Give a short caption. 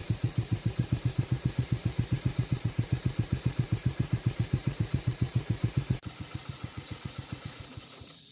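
Kawasaki Meguro 250 SG's single-cylinder four-stroke engine idling, its exhaust beating out an even, steady pulse from the chrome muffler. The engine runs on newly added STP oil, which the rider feels has made it a little quieter.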